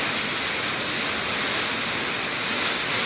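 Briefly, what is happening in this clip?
Typhoon wind and heavy rain: a loud, steady rush of noise that swells a little with the gusts.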